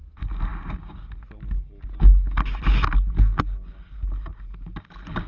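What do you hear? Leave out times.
Handling noise on a GoPro camera in its housing: rubbing, scraping and knocks as it is taken down and carried in a hand.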